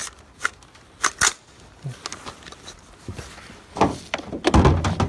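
Sharp metallic clicks of an AR-15 pistol being handled, with two close together about one and a half seconds in. Near the end comes a stretch of rustling and bumping handling noise.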